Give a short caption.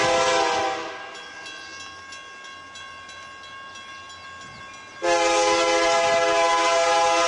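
Union Pacific SD70M diesel locomotive's Nathan K3HA air horn sounding for a grade crossing.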